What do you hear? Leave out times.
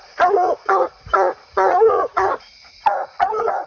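Two coonhounds barking treed at the foot of a tree.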